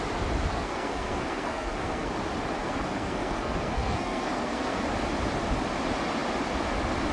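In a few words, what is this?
ocean waves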